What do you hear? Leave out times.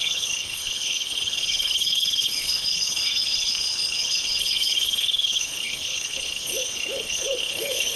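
Night insects chirping.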